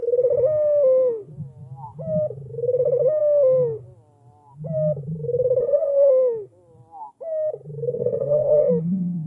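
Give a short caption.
A white (albino) Barbary dove (puter) cooing over and over.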